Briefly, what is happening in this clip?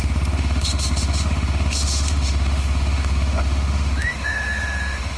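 Small scooter engine idling close by, steady, with an even pulsing beat.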